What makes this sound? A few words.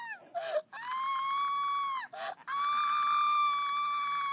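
scream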